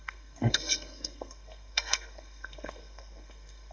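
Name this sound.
cutlery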